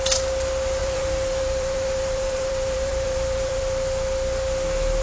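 A steady single-pitch whine that does not change, over a low hum, with a faint tick shortly after the start.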